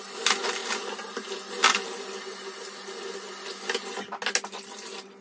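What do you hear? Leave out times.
Tap water running into a stainless steel sink while dishes are washed by hand, with repeated clinks of crockery and glasses.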